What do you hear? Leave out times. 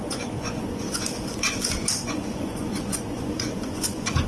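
Scattered small clicks and taps of a screwdriver and fingers on a satellite receiver's sheet-metal case and circuit board, as the power supply board is unscrewed and lifted out.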